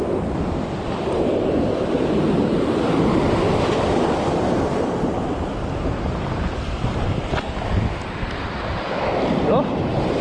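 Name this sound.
ocean surf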